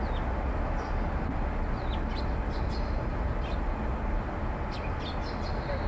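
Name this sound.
sparrow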